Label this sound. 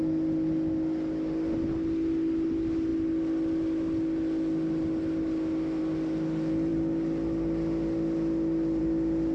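outboard motor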